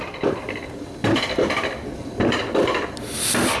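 Alpine coaster sled being towed uphill on metal tube rails, clanking and knocking irregularly, about two knocks a second.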